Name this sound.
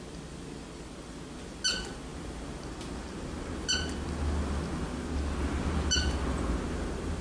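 cockatiel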